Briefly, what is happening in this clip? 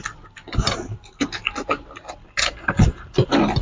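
Eating mutton curry and rice by hand at close range: chewing and lip smacking, with irregular wet clicks and smacks and fingers squishing rice into the curry.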